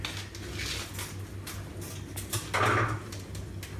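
A foil yeast sachet being handled and opened by hand: small clicks and crinkles, with one louder rustle about three seconds in, over a faint steady low hum.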